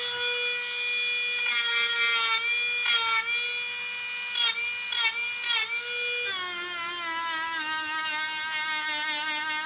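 Cordless Dremel rotary tool spinning at high speed with a steady whine, a felt polishing wheel buffing scoring out of an engine timing cover's crankshaft seal bore. Several brief harsh scuffing bursts come as the wheel bears on the metal, and about two-thirds of the way through the whine drops to a lower pitch.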